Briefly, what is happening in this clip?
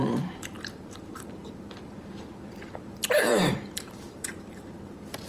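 A woman chewing a bite of Kool-Aid-soaked dill pickle.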